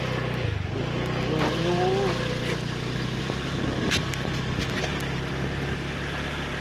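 Small motor scooter engine running steadily while being ridden, with a slight dip in pitch about a second in.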